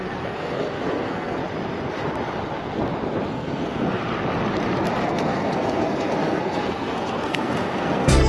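Steady rushing wind and rolling noise on the microphone of an electric unicycle being ridden. Loud bass thumps come in near the end.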